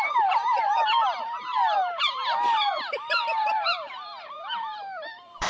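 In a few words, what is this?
puppy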